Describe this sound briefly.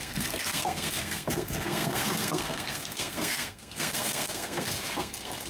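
Plastic wrapping on a rack server rustling and crinkling as the server is lifted out of its cardboard box and foam packing, with small knocks from handling.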